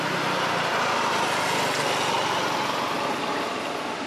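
A motor vehicle passing by: a rush of road noise that swells about a second in, then slowly fades, with a low engine hum dying away early on.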